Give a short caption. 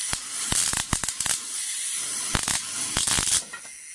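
High-voltage arcing from a homemade 150–200 kV voltage multiplier fed by a flyback transformer.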